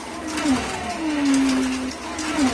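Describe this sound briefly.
A 1:32 slot car's electric motor whining as it laps a small oval track.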